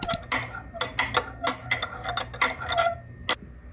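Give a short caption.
A glass mug is set down on a granite countertop with a few sharp knocks.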